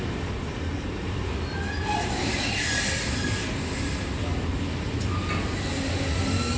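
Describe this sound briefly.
Intermodal freight train of pocket wagons carrying semi-trailers rolling past at steady speed: a continuous rumble of wheels on rail, with short squealing tones from the wheels now and then.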